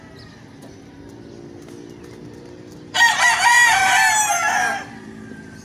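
A rooster crows once, loudly, about three seconds in, the call wavering and lasting about two seconds, over a faint steady background.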